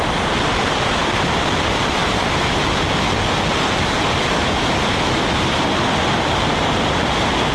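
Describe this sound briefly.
Loud, steady rush of freefall wind over the camera's microphone during a skydive.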